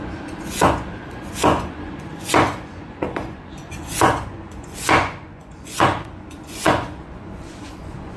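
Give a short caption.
Large kitchen knife cutting raw potatoes into wedges, each stroke ending in a sharp knock on an end-grain wooden cutting board.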